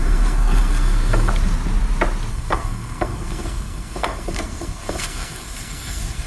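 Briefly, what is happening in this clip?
Scattered light clicks and scrapes as gloved hands rock a stuck plastic coolant hose back and forth on its quick-disconnect fitting.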